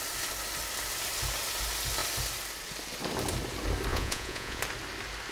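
Butter and chopped onions sizzling in a frying pan as diced porcini mushrooms are added, a steady frying hiss with a few light knocks around the middle.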